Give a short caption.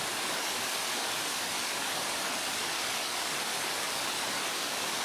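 A waterfall splashing down onto rock in a narrow gorge, a steady rushing water noise.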